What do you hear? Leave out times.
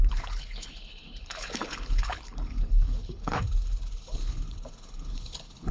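Water sloshing and lapping against a paddleboard, with irregular knocks and rustles as the person aboard shifts and handles gear.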